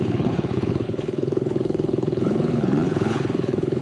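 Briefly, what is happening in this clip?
Dirt bike engine running steadily.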